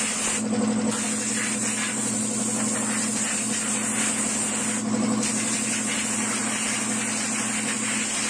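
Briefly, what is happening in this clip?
Electric air compressor running steadily while compressed air hisses from a hose nozzle, blowing water out of a washed audio mixer.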